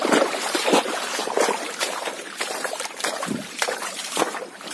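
Footsteps wading through shallow seawater and over wet rocks, making irregular splashes and sloshes.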